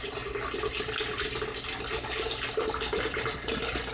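Water being poured from a bottle into a plastic pitcher: a steady, splashing pour.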